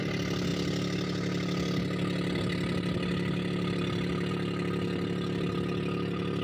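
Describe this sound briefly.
Mahindra 275 DI tractor's diesel engine running steadily under load with no silencer on its exhaust, driving a rotavator through flooded paddy.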